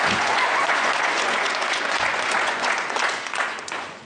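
Audience clapping, a dense patter of claps that dies away near the end.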